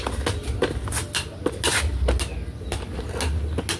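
Irregular sharp clicks and light knocks, a few a second, over a low rumble.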